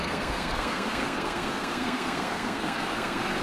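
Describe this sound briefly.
Stream water rushing steadily over a rocky bed.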